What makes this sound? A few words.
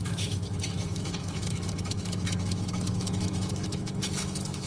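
caliper bolt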